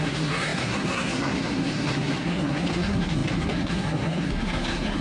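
Steady mechanical hum with an even rushing noise from the pig barn's machinery, with scattered light clicks and knocks.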